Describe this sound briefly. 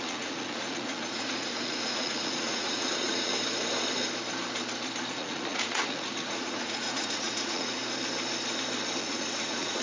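Metal lathe running while a parting tool cuts off the turned arbor, a steady machining sound with several steady tones.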